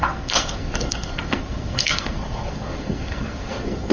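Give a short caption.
Close-miked eating: crisp bites and chewing of a whipped-cream-topped croissant, with scattered crunchy clicks.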